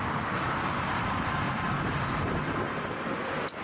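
Steady noise of road traffic going by outdoors, with a single short click near the end.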